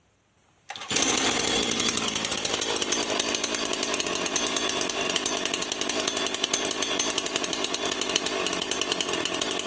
Sound effects > Other mechanisms, engines, machines
Worn-out two-stroke chainsaw starting, idling and free-revving. (LQ VERSION)
An old-ish two-stroke chainsaw starting, free-revving, idling, etc. The sound came out bad in my opinion, i did not realise the muffler was pointing at the microphone and so each combustion caused audio dropouts. I can not re-record the saw as while troubleshooting it after recording the connecting rod gave out. This is the UNPROCESSED, LQ version. There is also a processed version.
chainsaw, engine, idle, motor, rev, saw, start, two-cycle, two-stroke, twostroke